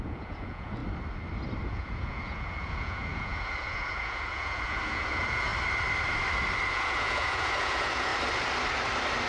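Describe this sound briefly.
A train passing at high speed.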